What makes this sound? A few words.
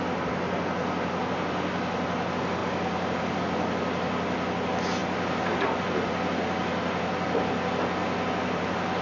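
welder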